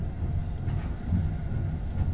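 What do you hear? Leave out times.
Electric commuter train running at reduced speed, heard from inside the driver's cab: a steady low rumble of wheels on rail, with a few sharp clicks and knocks from the track.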